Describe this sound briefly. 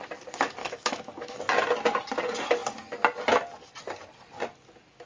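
A screwdriver tip and fingers working a small plastic wire connector out of a plastic housing.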